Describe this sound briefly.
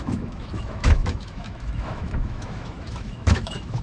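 Freshly caught black rockfish flopping and slapping on a boat's aluminium deck: many irregular knocks and thumps over a low steady rumble.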